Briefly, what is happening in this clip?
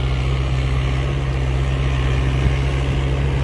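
Heavy vehicle's diesel engine running steadily at a constant speed.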